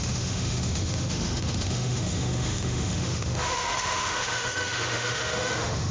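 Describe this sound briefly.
Freight train passing.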